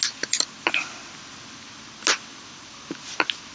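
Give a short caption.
Computer clicking, as the pointer drags and scales a layer on screen.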